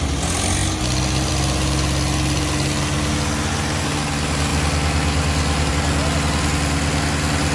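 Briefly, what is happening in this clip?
Tractor's diesel engine working hard, towing a loaded sand trolley up a steep slope.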